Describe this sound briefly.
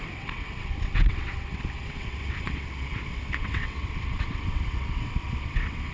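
Small motorcycle taxi running along a rough dirt track, heard from the pillion seat: a faint engine hum that rises and falls a little over steady road and wind noise.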